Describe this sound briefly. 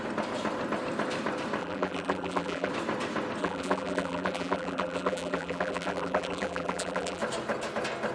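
Z94-4C automatic nail making machine running steadily, a loud rapid mechanical clatter of evenly repeated strokes as it turns wire into nails.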